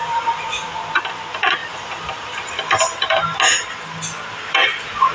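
About five sharp clicks and taps at irregular spacing, the loudest near the end: a glass nail polish bottle being handled with long painted nails.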